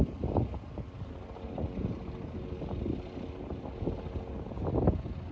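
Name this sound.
engine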